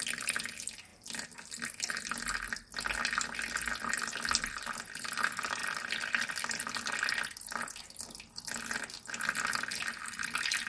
Sound effects > Objects / House appliances
Watering Can in a Potted Plant
the sound of carefully watering a potted plant
Splashing, Watering, Water